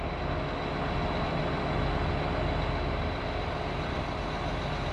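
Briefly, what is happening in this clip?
John Deere 8245R tractor's six-cylinder diesel engine idling steadily, a low rumble with a faint steady high whine over it.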